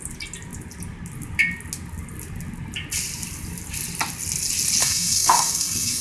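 Marinated diced chicken breast going into a wok of oil heated pretty hot: sizzling starts about three seconds in and grows louder as more pieces go in. A few sharp clinks of the metal spatula against the bowl and wok.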